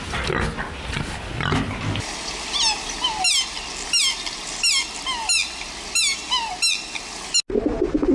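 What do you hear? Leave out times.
Several short animal recordings cut one after another.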